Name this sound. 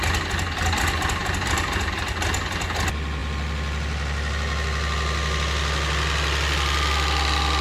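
tractor engine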